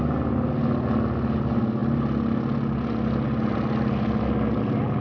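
Junkers Ju 52 trimotor flying past overhead, its three propeller engines giving a loud, steady drone.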